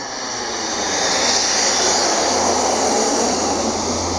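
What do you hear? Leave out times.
An aircraft flying past overhead.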